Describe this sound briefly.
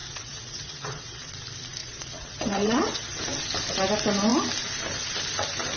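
Chopped onions sizzling as they fry in hot oil in a non-stick pan, stirred with a wooden spatula, with a voice heard at times in the background.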